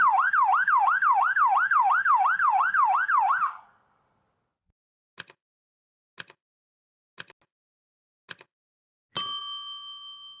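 Police siren in a fast up-and-down yelp, about three swoops a second, for nearly four seconds and then cutting off. After it come four short ticks a second apart from a countdown timer, and near the end a bell-like ding that rings on and fades as the timer reaches zero.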